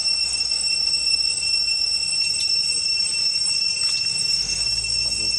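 Insects droning: a steady high-pitched whine that holds one pitch throughout, with a few faint clicks.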